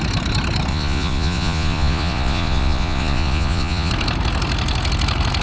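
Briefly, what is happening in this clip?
Boeing Stearman biplane's radial piston engine running at idle just after startup, with its propeller turning.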